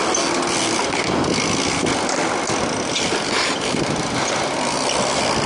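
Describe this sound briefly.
Skatepark ambience: scattered light clicks and knocks from bikes and gear around the concrete park, over a steady background hiss.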